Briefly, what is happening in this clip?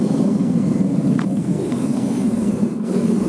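Hot-air balloon's propane burner firing.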